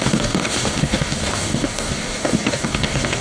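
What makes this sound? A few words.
computer mouse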